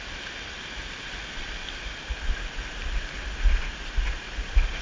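Wind buffeting a small camera microphone in irregular low rumbles that grow stronger about halfway through, over a faint steady hiss.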